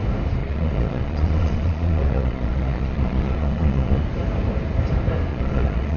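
Steady low rumble of a vehicle in motion, heard from inside, with a few faint clicks over it.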